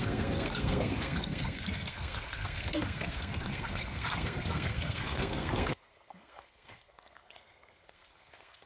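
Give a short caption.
Wind buffeting the microphone from a canoe on choppy lake water, a dense rumbling noise.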